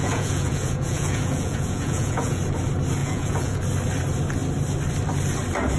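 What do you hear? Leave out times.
A paper towel rubbed around inside a hot frying pan, wiping it clean, over a steady background hiss.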